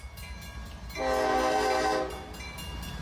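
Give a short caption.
A freight locomotive's air horn sounds four blasts for a grade crossing: two long, one short and a final long one.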